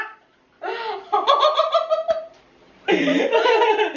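Laughter: two stretches of laughing, starting about a second in and again near the end, after a short quiet gap.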